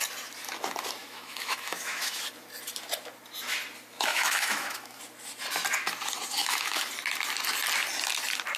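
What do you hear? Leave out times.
Knife packaging handled by hand: a cardboard box opened and a folding knife taken out of its crinkling clear plastic bag, with irregular rustles and a few sharp clicks.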